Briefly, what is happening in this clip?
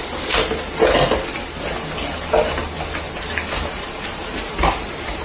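Soft wet squelches and slaps of a plastic-gloved hand massaging marinade into a whole raw chicken in a stainless steel bowl: a handful of short sounds at uneven intervals.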